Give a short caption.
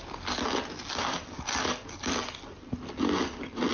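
Ice coated in matcha powder being bitten and chewed close to the microphone: sharp, crisp crunches in quick runs, with short pauses between bites.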